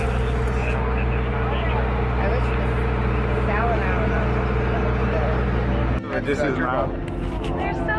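Several people talking over a steady low mechanical hum, like an engine or generator running; the hum cuts off abruptly about five and a half seconds in.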